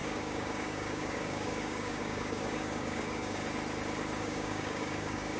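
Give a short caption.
Abrasive blasting in a sandblast cabinet: a steady hiss of air and grit from a ceramic nozzle striking the sheet-steel parts of a Dietz kerosene lantern, over a steady machine hum.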